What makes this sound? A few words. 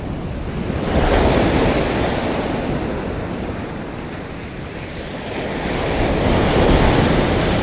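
ocean surf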